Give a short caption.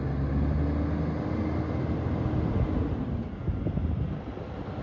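Diesel engines of heavy loaded log trucks.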